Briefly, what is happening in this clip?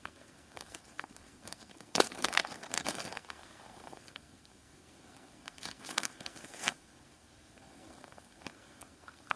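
Bursts of gear-handling noise.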